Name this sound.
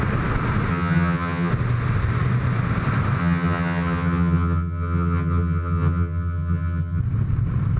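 wind noise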